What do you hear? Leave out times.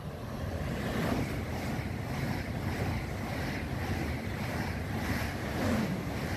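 ICE 4 high-speed train running through the station at speed: a loud rushing roar of wheels on rail and displaced air.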